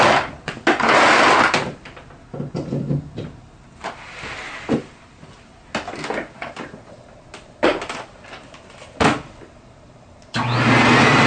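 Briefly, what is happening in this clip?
A few short, loud noises.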